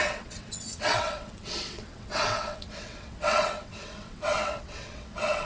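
A man panting hard after an all-out Tabata interval on an upright rowing machine. Heavy open-mouthed breaths come about once a second, the first one loudest with a falling voice.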